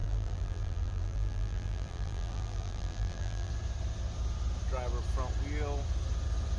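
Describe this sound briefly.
Car engine idling: a steady low rumble.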